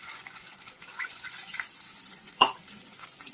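Water heating over the onion-and-chilli tempering in a kadai, with a faint sizzle, while a metal spatula stirs. A few light scrapes and one sharp clink of the spatula against the pan come a little under two and a half seconds in.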